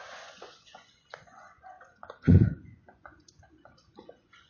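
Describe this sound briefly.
Dry grass and dead leaves rustling and crackling under a small kitten's paws, in scattered small clicks.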